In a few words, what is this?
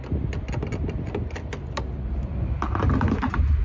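fuel pump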